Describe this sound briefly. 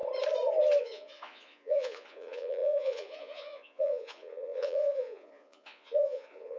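White domestic dove cooing.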